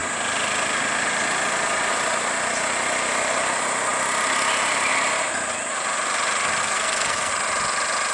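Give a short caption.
Motor vehicle engines running on a road.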